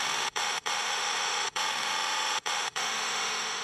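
Ship's horn sounding: a loud, steady, rich tone broken into about six blasts of uneven length by brief gaps.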